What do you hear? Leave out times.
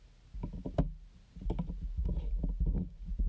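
Slime being kneaded and squished by hand in a plastic bowl.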